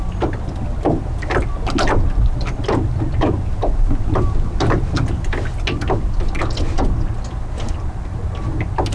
Midnight at the canoe pontoon
Recorded on a late night bicycle ride around Chuncheon lake. There is a small canoe hire business where the wooden craft are moored for the night. There was a slight breeze and lake surface was in motion, setting the canoes to knock against each other and the wharf itself. Thanks to the late hour, what is normally a noisy place was relatively free from engine sound. In the distance can be heard a 소쩍새 (Scops owl (?)).
30 May 2018, 23:45